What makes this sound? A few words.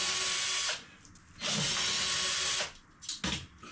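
cordless drill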